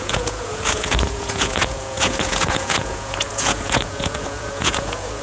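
Close-miked chewing and wet mouth sounds of a person eating rice, fried fish and raw leaves by hand: irregular smacks and clicks, a few every second, over a faint steady hum.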